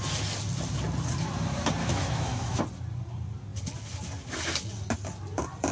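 Bubble wrap and plastic bags rustling and crinkling as wrapped items are handled in a cardboard box, with several sharp clicks and knocks, the loudest about three seconds in and a quick run of them near the end. A steady low hum runs underneath.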